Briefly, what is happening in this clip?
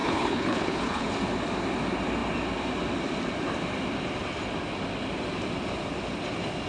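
Freight train of container wagons rolling past on the tracks.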